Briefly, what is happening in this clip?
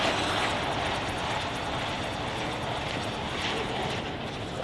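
Figure skate blades scraping and hissing across the ice as the skater pushes, spins and glides, over a steady rushing background noise.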